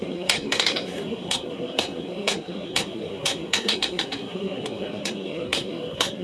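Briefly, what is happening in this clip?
Hand hammer forging a red-hot steel cleaver blank on a chain-wrapped anvil.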